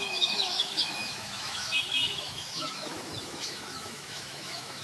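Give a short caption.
Outdoor background of birds chirping: many short, quick high-pitched calls repeating throughout.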